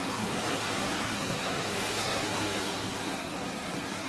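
Steady street traffic noise with a low engine hum and no distinct events.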